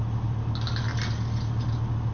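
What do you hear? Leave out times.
A vehicle engine idling with a steady low hum.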